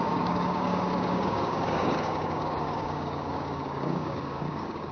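212 cc single-cylinder go-kart engine running at high speed with a steady drone that dips a little in pitch and fades slightly toward the end. The engine is on its last leg: leaking oil and down on top speed.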